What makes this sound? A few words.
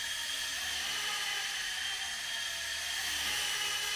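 electric motor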